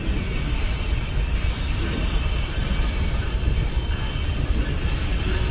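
Diesel locomotives of a passing CSX train rolling by: a steady low engine rumble with a hiss of wheels on rail that swells about one and a half seconds in.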